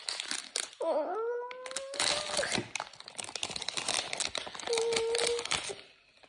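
Scissors snipping and crinkling clear plastic packaging, a run of small crackles and clicks. A child gives a wordless sliding note that levels off about a second in, and a shorter held note near the end.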